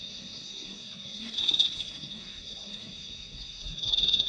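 Insect chorus: a loud, fast-pulsed trill that swells and fades about every two and a half seconds, twice, over a steady high-pitched insect buzz.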